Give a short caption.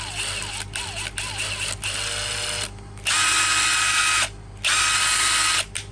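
Makita XDT15 18V brushless impact driver run unloaded in many short trigger pulls. Each time the motor whines up to speed, holds briefly and stops.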